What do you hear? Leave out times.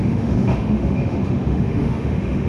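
Indian Railways LHB express coaches rolling past on the track, their wheels clicking sharply over rail joints a few times. The luggage-brake-and-generator car passes last, and the rumble eases off slowly as the train draws away.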